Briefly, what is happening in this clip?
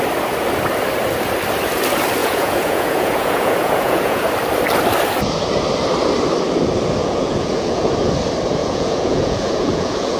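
Surf washing in over a sandy beach, with the shallow foamy swash rushing around the feet and hands as a steady hiss.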